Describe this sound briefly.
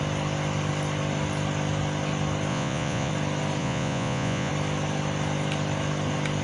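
A steady low electrical hum, with a faint hiss over it.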